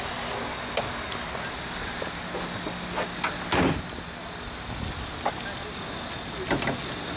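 Hood latches of a Jaguar E-Type being released: a few light clicks, then one loud clunk about three and a half seconds in, and faint clicks near the end.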